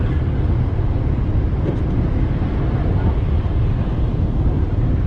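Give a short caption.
Wind on the microphone and road noise while riding along a street with motorbike and car traffic: a steady low rush that does not let up.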